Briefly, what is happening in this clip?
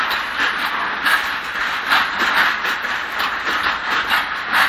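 Freight train of loaded open coal wagons rolling past, a steady rolling noise of steel wheels on rail with many quick clicks as the wheels cross rail joints.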